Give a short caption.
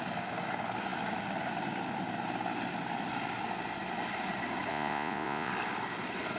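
Sikorsky S-64E Air-Crane helicopter hovering low while refilling through its snorkel from a portable water tank: loud, steady rotor and turbine noise with a constant high whine.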